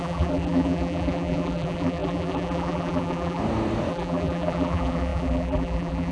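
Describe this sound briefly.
Steady noise of a car running, heard from inside the car with a window open, with a low engine hum underneath.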